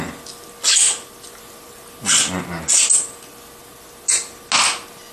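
Close-miked eating sounds of a man eating sauce-dipped shrimp: several short sharp slurps and lip smacks, with a couple of low 'mm' hums of enjoyment, one near the start and one about two seconds in.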